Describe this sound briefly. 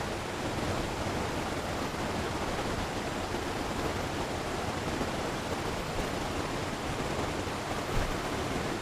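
Fast-flowing stream rapids rushing steadily.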